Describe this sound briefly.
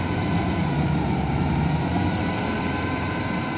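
Tracked stump grinder running with its engine and cutter wheel going, a steady mechanical whine over a rough low rumble.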